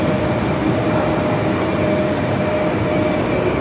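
Battery-powered ride-on toy jeep driving: a steady electric motor whine, with its wheels rolling on a tiled floor.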